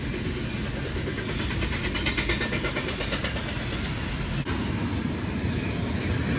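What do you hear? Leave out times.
Union Pacific freight train passing.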